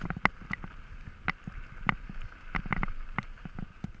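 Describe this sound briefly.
Mountain bike rattling down a rocky trail: a rapid, irregular clatter of knocks from the tyres, frame and chain hitting over stones, over a steady rushing hiss.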